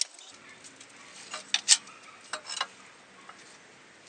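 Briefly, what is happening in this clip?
Small pieces of wood clicking and clattering against each other and the worktop as they are handled: a dense run of rapid knocks.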